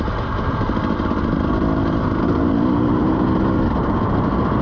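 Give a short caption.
KTM 300 two-stroke dirt bike engine being ridden, its pitch rising and falling repeatedly as the throttle is opened and rolled off.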